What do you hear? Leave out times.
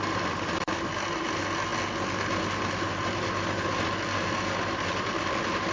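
Electric blender running steadily, its motor giving a constant whine as it grinds onions and yogurt into a smooth paste.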